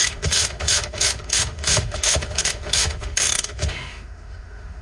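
Ratchet wrench clicking steadily, about four clicks a second, as a loosened brake caliper bolt is wound out. The clicking stops abruptly about four seconds in.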